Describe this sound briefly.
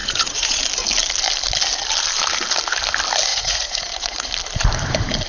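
Mackerel fillets sizzling in a hot stainless frying pan as they are laid in: a dense, crackling hiss.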